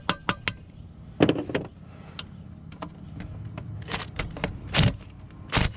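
Metal tools clicking and clattering against an alternator's rear housing as a screwdriver and then a cordless drill/driver's bit are fitted to its screws. A quick run of clicks comes first, then a few sharper, separate clatters.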